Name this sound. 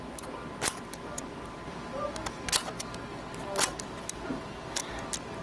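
clicks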